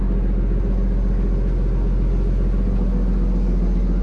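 Fishing boat's engine running steadily with a constant low drone.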